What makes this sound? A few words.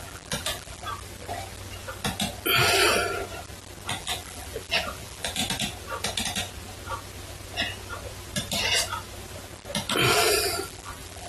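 computer mouse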